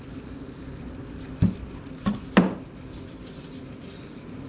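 Three sharp knocks, close together about one and a half to two and a half seconds in, as a metal motorcycle engine cylinder and a spray can are handled on a workbench.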